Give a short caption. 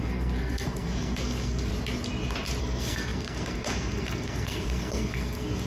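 Silicone spatula stirring thick egg-drop soup in a nonstick wok: soft sloshing with short, irregular clicks and taps against the pan, over a faint steady hum.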